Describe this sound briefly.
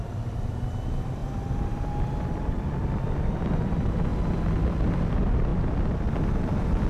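Motorcycle on the move, its engine running under heavy wind noise on the microphone.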